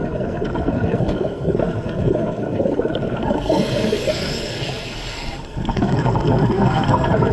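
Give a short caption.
Scuba diver breathing through a regulator underwater.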